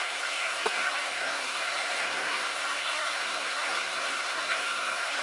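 Bernardo BF 30 G milling machine's spindle running steadily as a 4.2 mm twist drill bores the tap hole for an M5 thread into an aluminium block lubricated with spirit. A thin steady high whine rides over the even machine noise.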